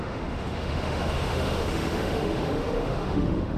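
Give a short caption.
Heavy diesel trucks passing on a road.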